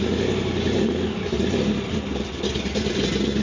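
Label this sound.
car exhaust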